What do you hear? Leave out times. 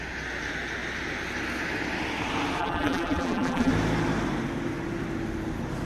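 A car driving past on the street.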